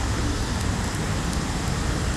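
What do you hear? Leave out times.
Steady rush of a waterfall: an even, unbroken wash of falling water with a heavy low rumble.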